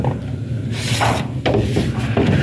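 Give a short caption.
Knocks and scrapes of stacked plastic rearing trays being handled.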